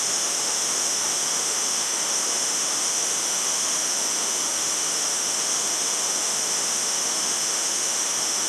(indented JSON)
{
  "title": "Bolulla, Espagne - Bolulla - Espagne - Font dels Xoros - Cigales",
  "date": "2022-07-12 16:30:00",
  "description": "Bolulla - Espagne\nFont dels Xoros\nCigales\nZOOM F3 + AKG C 451B",
  "latitude": "38.68",
  "longitude": "-0.11",
  "altitude": "235",
  "timezone": "Europe/Madrid"
}